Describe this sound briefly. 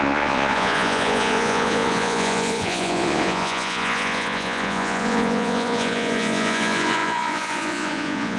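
Several endurance racing cars, Le Mans prototypes and GT cars, going by at speed through a curve. Their engines overlap, and the pitches rise and fall as each car passes.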